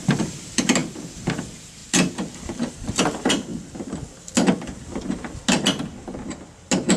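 Steel chain and turnbuckle clinking as the turnbuckle is turned tight with a wrench against the truck bed: irregular sharp metal clicks and clanks, roughly one or two a second.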